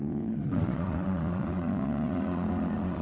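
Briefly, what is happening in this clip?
American cars doing burnouts, in a string of short clips: engines revved hard, revs rising and falling, with tyres squealing as they spin. The first clip is a Ford Mustang fastback.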